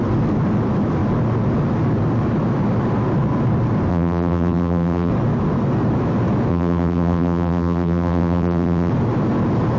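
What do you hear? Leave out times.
Steady road and engine noise inside a vehicle cruising at motorway speed: tyre and wind rush over a low engine drone.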